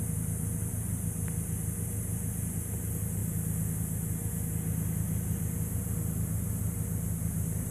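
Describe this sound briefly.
A steady machine drone.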